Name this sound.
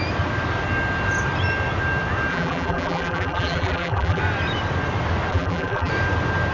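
birds, locomotive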